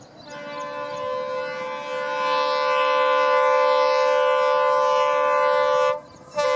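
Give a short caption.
Multi-tone air horn of an EMD WDP4D diesel locomotive sounding long steady blasts as the train approaches.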